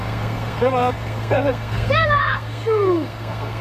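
Short voice calls, a few high-pitched, with no clear words, over a steady low hum.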